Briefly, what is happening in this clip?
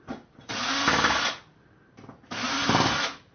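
Cordless drill-driver running in short bursts to back out screws from a server's sheet-metal chassis.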